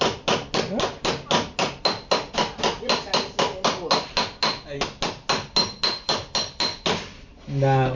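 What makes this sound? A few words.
hammer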